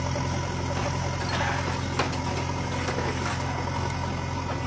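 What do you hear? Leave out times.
Heavy engine idling steadily.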